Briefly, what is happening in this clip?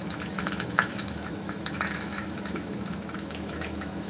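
Mustard seeds and urad dal frying in hot oil in an earthenware pot: a steady sizzle broken by many scattered crackles and pops as the seeds splutter. This is the tempering stage, and the spluttering is the cue that it is ready for the next ingredient.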